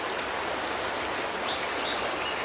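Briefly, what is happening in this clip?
Steady rush of a cascading waterfall and stream.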